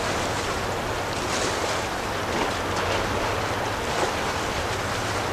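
Steady wash of choppy river water and wind, with a low, steady hum underneath.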